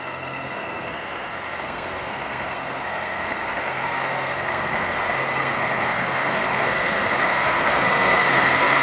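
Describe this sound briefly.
Small narrow-gauge diesel locomotive running along the track.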